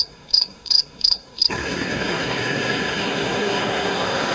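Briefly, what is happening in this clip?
Crickets chirping.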